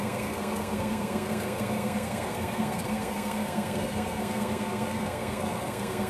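Eggplant omelettes frying in oil in a pan, a faint sizzle and crackle, under a steady low mechanical hum.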